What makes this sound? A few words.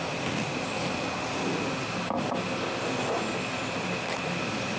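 test machine motor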